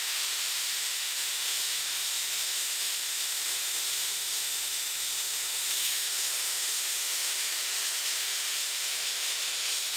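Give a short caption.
Whole fish deep-frying in hot oil in a steel wok: a loud, steady sizzle that starts as the fish hit the oil, broken by three very brief gaps. A metal spatula stirs the fish in the wok now and then.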